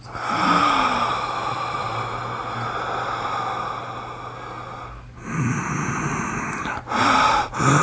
man breathing deep